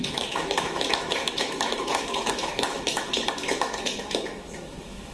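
A small group of people applauding: many quick, irregular claps that die away after about four and a half seconds.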